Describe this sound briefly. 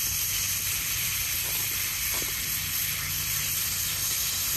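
Cubes of beef sizzling in a hot iron skillet over a wood fire.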